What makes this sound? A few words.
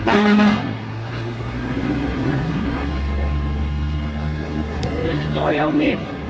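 car horn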